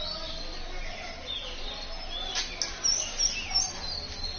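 Small birds chirping in the background, a scatter of short quick chirps over a low steady hum, with a brief sharp click about halfway through.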